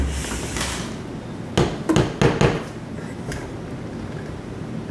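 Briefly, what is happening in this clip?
A hard plastic blender jar being handled with the motor off: the lid is pulled off and the jar is lifted from its motor base, giving scattered plastic clicks and knocks.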